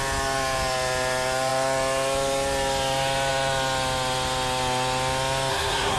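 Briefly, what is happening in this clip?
Tecomec 070 two-stroke chainsaw running under load, ripping lengthwise along a mahogany log. Its engine note holds steady and sways gently up and down as the bar works through the cut.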